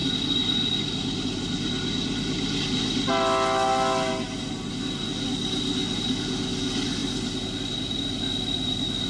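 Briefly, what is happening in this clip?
Loaded iron-ore train's diesel-electric locomotives working hard at full power as they climb toward the camera, a loud, steady engine rumble with a constant high whine.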